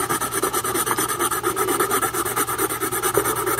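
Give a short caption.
Graphite pencil shading on paper: quick back-and-forth scratching strokes, pressed fairly hard to lay down a darker tone.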